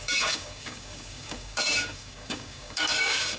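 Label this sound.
stirring spoon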